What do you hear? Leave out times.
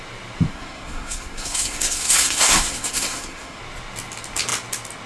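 Soft clicks and taps of trading cards being handled.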